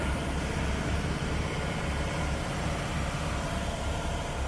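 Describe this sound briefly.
DAF XF 95.430 tractor unit's 12.6-litre straight-six diesel engine idling steadily.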